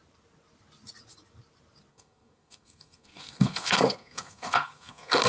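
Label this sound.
wooden puzzle pieces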